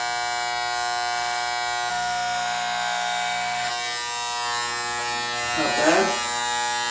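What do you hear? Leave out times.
Corded electric hair clippers with the guards off, buzzing steadily as they cut hair.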